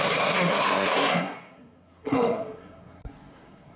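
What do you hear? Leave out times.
Cordless drill-driver running in four short bursts, driving screws through a tweeter's mounting flange into a plywood cabinet.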